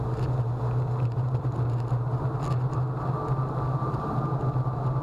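Solowheel electric unicycle rolling over pavement: a steady low hum with road rumble from the wheel, and a faint high whine joining about halfway through.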